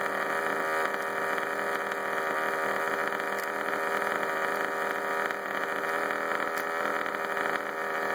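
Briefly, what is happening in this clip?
HPI Baja 5T's small two-stroke gasoline engine idling steadily, with the rattle-like noise its owner calls strange and weird.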